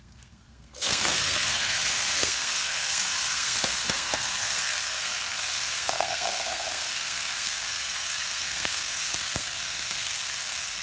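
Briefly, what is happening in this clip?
Sliced mushrooms and garlic sizzling in oil in a cast iron skillet over a wood fire.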